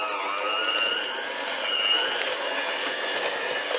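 Electric hand mixer running steadily as its beaters work butter, sugar, flour and ground almonds into a crumbly cookie dough. The motor whine wavers slightly in pitch as the load on the beaters changes.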